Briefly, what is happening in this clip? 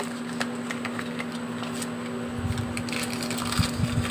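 Handling noise of makeup items and a clear plastic pouch.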